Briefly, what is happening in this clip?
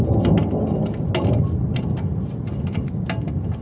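A screw being turned out of a white metal battery mounting frame with a hand screwdriver: scattered small metallic clicks and scrapes, over a low rumbling handling noise.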